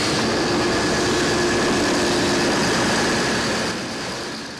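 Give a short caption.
GWR steam tank locomotive working slowly.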